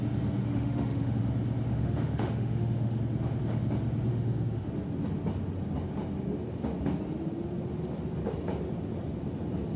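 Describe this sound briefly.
Train running, heard from inside a carriage.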